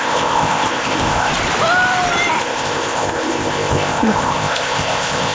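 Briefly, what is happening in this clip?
Shallow creek water rushing steadily over a sloping rock slide, with splashing as an inflatable sled rides down it. A voice calls out several times in long, drawn-out cries over the water.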